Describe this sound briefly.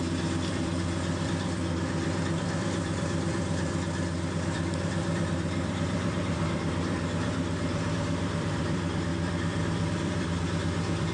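1970 Dodge D100's 318 V8 idling steadily, with an even low running note and no revving.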